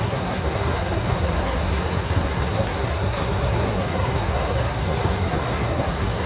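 Steady rushing cabin noise in a Gulfstream G550 cockpit in flight: airflow and engine noise with a faint high whine, level throughout.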